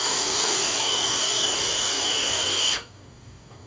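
A long drag through a sub-ohm mesh-coil vape tank with its airflow partly closed for a restricted direct-lung hit: a steady airy hiss with a thin high whistle, lasting about three seconds and stopping abruptly.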